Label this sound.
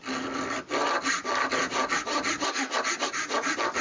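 hand saw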